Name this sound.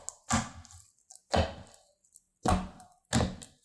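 slime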